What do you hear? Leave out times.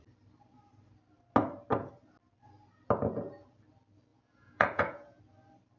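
Ceramic bowls being set down one after another on a kitchen countertop.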